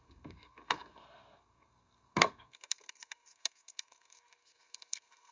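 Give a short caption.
Plastic retaining clips being worked and pried out of a car's bumper and rubber liner: an irregular run of sharp clicks, small snaps and rattles, with no steady machine sound behind them.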